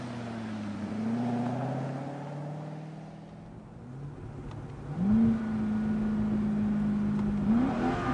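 Chevrolet Corvette C6's 6.2-litre LS3 V8 running: its note falls in pitch in the first second or so, fades around the middle, then climbs about halfway through and holds a steady pitch, stepping up once more a couple of seconds before the end.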